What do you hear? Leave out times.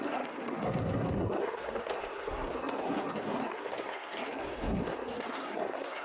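Cabin noise inside a moving bus on a rough, unpaved road: the body and fittings rattle and clatter, with irregular knocks and thumps from the bumps, over a steady road and engine noise.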